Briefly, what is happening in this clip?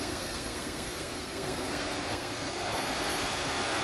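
Boeing 747-400's jet engines spooling up to takeoff power and pushing the jumbo jet down the runway on its takeoff roll.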